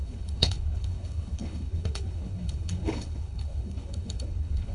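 Wood fire of sticks and twigs crackling inside a sunken bread-oven pit, with one sharp pop about half a second in and scattered fainter clicks over a low steady rumble.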